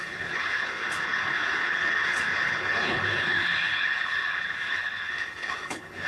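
Steady hiss and hum from an idling instrument amplifier and speaker cabinet, with a few faint clicks and handling noises.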